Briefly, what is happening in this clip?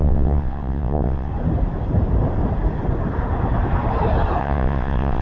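Wind buffeting the microphone as a low, gusting rumble, mixed with passing road traffic.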